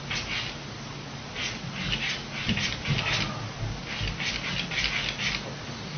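Cat lapping water from a bowl: soft wet laps, about two to three a second, in short runs with brief pauses.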